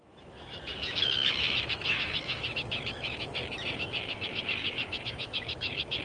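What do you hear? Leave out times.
A colony of terns calling.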